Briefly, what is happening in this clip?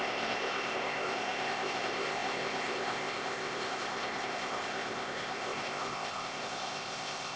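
Band saw running and cutting through a wooden board: a steady hiss of the blade in the wood over the even whine of the motor and blade.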